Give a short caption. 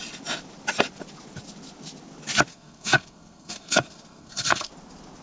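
Knife chopping food on a board: irregular single chops.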